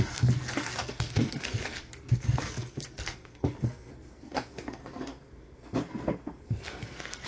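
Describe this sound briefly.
Foil packs of 2018 Bowman Jumbo baseball cards crinkling and rustling as they are pulled from their cardboard box and handled.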